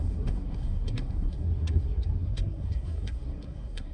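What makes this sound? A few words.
car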